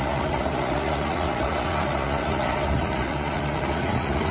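Truck engine idling steadily, a low even rumble.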